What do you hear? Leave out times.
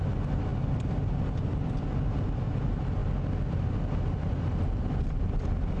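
Steady rumble of a car driving, with engine and tyre noise on a slushy, snow-covered road heard from inside the cabin.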